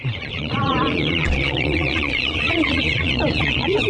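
A crowd of three-week-old chicks peeping continuously, many short high calls overlapping in a dense chorus.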